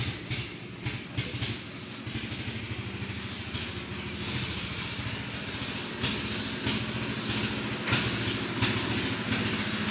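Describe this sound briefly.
A steady engine drone.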